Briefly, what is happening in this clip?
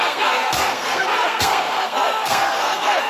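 A crowd of men performing matam.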